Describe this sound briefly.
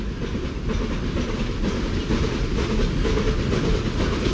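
Steam locomotive running, heard from the footplate: fast, even exhaust beats with hissing steam.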